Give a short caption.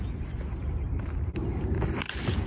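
Baseball bat striking pitched balls.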